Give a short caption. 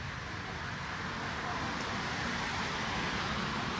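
Steady outdoor background noise.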